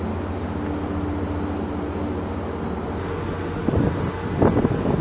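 Steady low hum on an open ship's deck, then from about three and a half seconds in irregular gusts of wind buffeting the microphone, which are the loudest sound.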